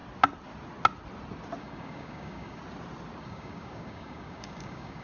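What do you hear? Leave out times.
Wooden baton striking the spine of a TOPS Bushcraft Kukri to drive it down through a log of hard, heavily seasoned timber.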